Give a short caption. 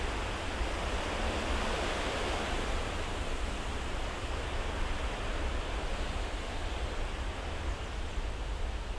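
A loud, steady rush of noise over a heavy low rumble.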